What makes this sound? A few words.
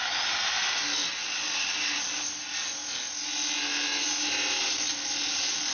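power tool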